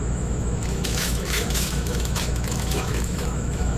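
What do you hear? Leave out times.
Foil wrappers of trading card packs being torn open and crinkled, in scattered bursts of short crackling sounds, with cards being handled in between.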